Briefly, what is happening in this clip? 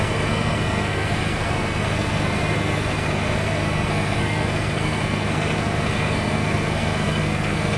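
Light aircraft's piston engine and propeller droning steadily, heard from inside the cockpit.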